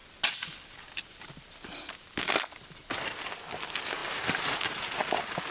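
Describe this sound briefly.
Steel shovel scooping gravel and sand and tipping it into a plastic wheelbarrow tub, heard as several sharp scrapes and thuds.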